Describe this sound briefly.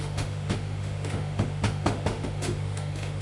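Hand trowel tamping coconut-coir substrate in a styrofoam tray.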